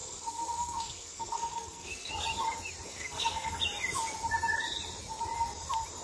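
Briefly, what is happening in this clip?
Wild birds calling.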